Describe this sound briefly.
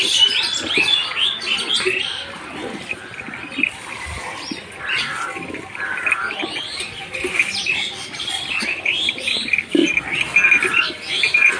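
Small birds chirping and calling throughout, with the soft spurts of milk squirting into a plastic bucket during hand-milking.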